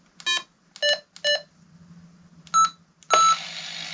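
Handheld VHF amateur radio transceiver's keypad beeping five times in short tones of varying pitch as a frequency is keyed in. After the last, longer beep near the end, steady radio static hiss comes on and keeps going.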